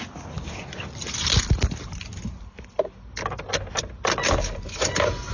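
Car keys jangling, with a string of sharp clicks and knocks as the keys are handled at the steering column, just before the engine is started; the strongest knock comes about one and a half seconds in.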